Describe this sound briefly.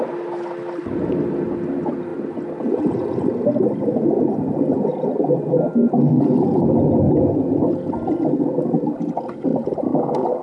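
Muffled underwater soundscape: a low, churning gurgle with a few faint held tones drifting through it.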